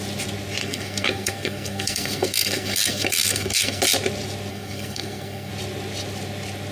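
Short light clicks and scrapes of a small coil-pack bolt and washer being handled and set into its hole by gloved fingers, a cluster of a dozen or so over about three seconds, over a low steady hum.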